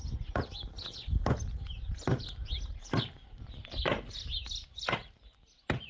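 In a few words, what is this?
tamping tool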